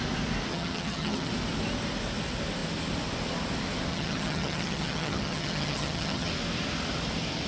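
A steady motor drone with low humming tones under a wide, even rushing noise, unchanging throughout.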